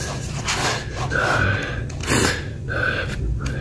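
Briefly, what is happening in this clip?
Soft rustling and handling noise of a paper manual, with breathing close to a phone's microphone.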